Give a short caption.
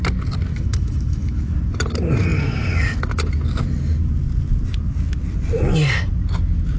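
Scattered metal clinks, taps and scrapes of hand tools working a fitting on a water meter, over a steady low rumble.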